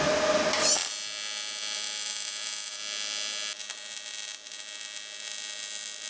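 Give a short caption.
A small handheld gas torch hisses briefly.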